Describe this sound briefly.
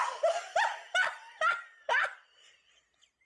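A person laughing hard.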